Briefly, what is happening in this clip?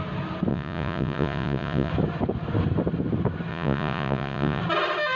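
Vehicle engine running steadily with a low hum, heard from inside the moving vehicle.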